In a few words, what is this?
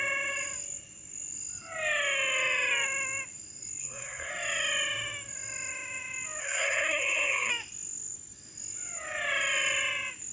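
wild animal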